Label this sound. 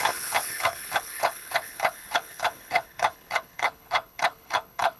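clock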